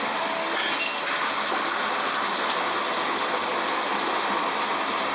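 Metal hand tools and engine parts clinking as work goes on in an open engine bay, over a steady rushing hiss. The sharpest clink comes about a second in.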